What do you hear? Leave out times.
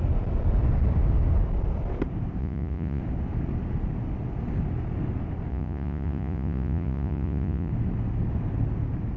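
KTM Super Duke GT's V-twin engine running at road speed under steady wind rush on the microphone, its pitch drifting up and down a little with the throttle.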